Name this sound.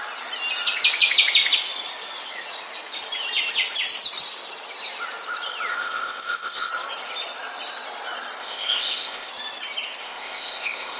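bird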